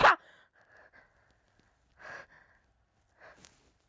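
A young woman's sharp shouted "Ha!", then a pause with two short, audible breaths.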